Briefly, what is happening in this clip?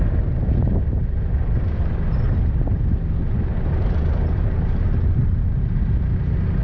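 A four-wheel-drive vehicle driving along a rough sandy dirt track, heard from inside the cab: a steady engine drone with tyre and body rumble.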